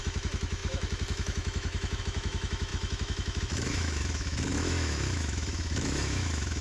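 Bajaj Pulsar 220F's 220cc single-cylinder, oil-cooled engine heard at the exhaust silencer, idling with an even, rapid beat. About four seconds in it is revved with repeated throttle blips that rise and fall in pitch.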